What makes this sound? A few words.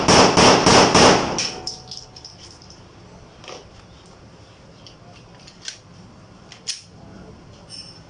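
pistol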